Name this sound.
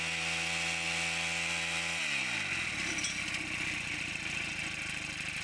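brush cutter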